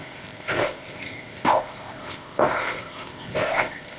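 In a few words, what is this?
spatula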